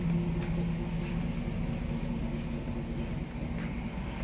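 Steady low mechanical hum from the Hummer H2, with a few faint footsteps on concrete.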